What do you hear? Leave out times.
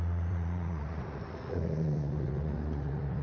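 Road traffic at an intersection: car engines idling and pulling away.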